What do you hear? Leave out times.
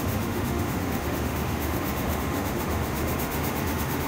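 Colored pencil shading on paper: the pencil lead rubbing steadily across the sheet as an area is filled in with colour.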